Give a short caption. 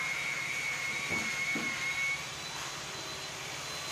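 Electric rotary polisher with a buffing pad running against an aluminum truck grill: a loud, steady high whine over a dense rushing noise.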